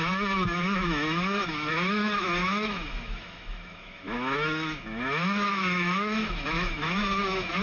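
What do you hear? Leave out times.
Dirt bike engine revving up and down as the rider works the throttle along the trail.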